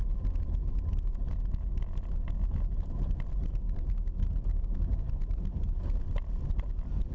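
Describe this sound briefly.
Car driving along a dirt road, heard from inside the cabin: a steady low rumble of engine and tyres on the unpaved surface.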